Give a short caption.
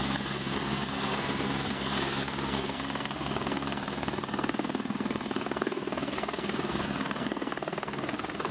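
Airbus AS350 B3 helicopter's single turboshaft engine and main rotor running on the ground, a steady whine and thrum.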